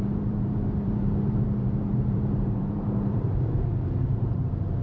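Toyota GR Yaris's 1.6-litre turbocharged three-cylinder engine with an Aulitzky aftermarket exhaust, heard inside the cabin at speed as a steady drone. Its strongest tone drops away about three and a half seconds in, while the lower drone carries on.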